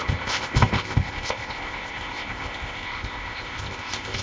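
A few sharp knocks and clicks from rods and a landing net being handled on a pontoon boat deck while a fish is landed, over a steady low hum. The knocks stop after about a second and a half.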